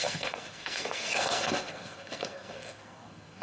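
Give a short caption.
Crinkling and rustling of a stand-up protein powder pouch as a hand digs a scoop into it.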